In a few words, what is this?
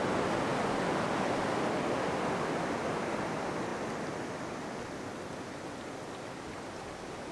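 rapids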